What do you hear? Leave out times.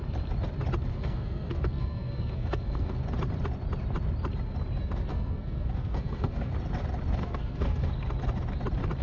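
Folding mobility scooter riding along, its wheels and frame rumbling steadily with a continuous run of irregular rattles and knocks from the uneven ground.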